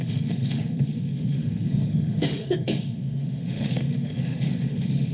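Steady low hum of the meeting room's microphone pickup, with a short cough about two and a half seconds in and a few light paper rustles.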